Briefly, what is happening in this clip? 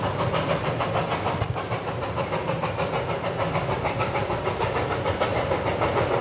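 Puffing Billy's narrow-gauge wooden passenger carriages rolling past, their wheels clattering steadily over the rail joints.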